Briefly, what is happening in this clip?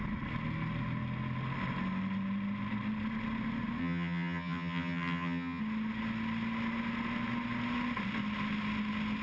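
Caterham Seven's 2.1-litre four-cylinder race engine at full speed, heard from the open cockpit.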